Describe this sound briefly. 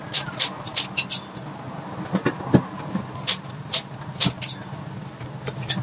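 Kitchen scissors snipping through a cooked beef patty, with a metal fork clicking against a glass container: a dozen or so faint, short, irregular snips and clicks.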